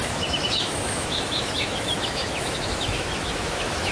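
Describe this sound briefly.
Small songbirds chirping, trilling and warbling over a steady outdoor background hiss.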